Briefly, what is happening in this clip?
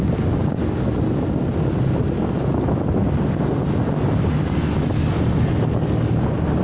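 Wind noise on the microphone of a motorcycle travelling at road speed, with the motorcycle's engine running steadily underneath.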